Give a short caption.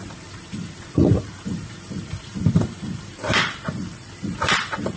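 Kitchen knife chopping peeled raw potatoes on a plastic cutting board: a sharp knock as the blade hits the board with each cut.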